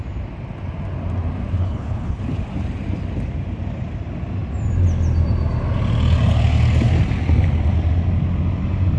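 Road traffic running past, with a vehicle's rumble swelling louder about five and a half seconds in and easing off toward the end.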